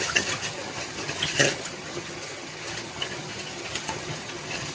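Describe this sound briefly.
Metal wire whisk beating a thin egg, oil and water mixture in a bowl.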